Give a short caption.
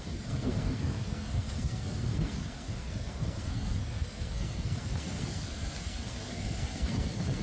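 Low, rumbling outdoor background noise that rises and falls, with no speech.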